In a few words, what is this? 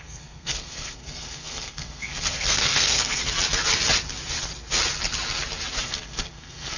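rustling leaves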